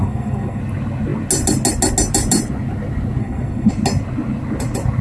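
A utensil clinking against a stainless steel saucepan: a quick run of about eight sharp clinks one and a half seconds in, then a few single clicks later on.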